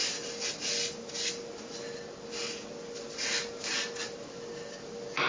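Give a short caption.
Oil being rubbed into wooden spoons and dishes with a wipe.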